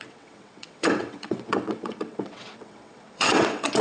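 Small screwdriver clicking and scraping against the receiver of a Mossberg 500 shotgun as it pushes the trigger-group pin out. There is a sharp click about a second in, lighter clicks after it, and a louder scraping rush about three and a half seconds in.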